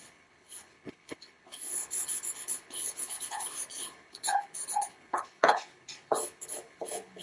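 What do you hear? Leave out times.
Drawing strokes scratching across a large sheet of paper.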